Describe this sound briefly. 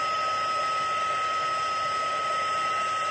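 Handheld heat gun running steadily, a fan hiss with a high, steady motor whine, blowing hot air over freshly poured resin to bring up and pop bubbles.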